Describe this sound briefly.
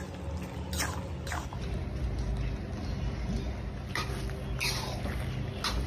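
Metal spatula stirring thick, saucy pasta in a steel pan.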